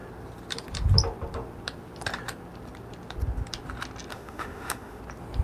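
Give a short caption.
Scattered light clicks and a few soft low thumps from moving and handling things while the camera is carried about; no grinder or machine is running.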